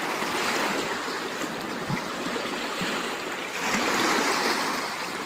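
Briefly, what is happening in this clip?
Small waves lapping at the shore.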